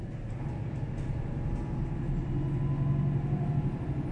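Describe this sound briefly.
Inside a 2009 Mercedes-Benz O530 Citaro Facelift city bus on the move.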